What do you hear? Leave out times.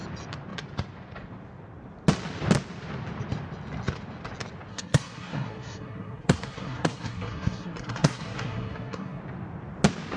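Pirotecnia Martí's aerial fireworks display.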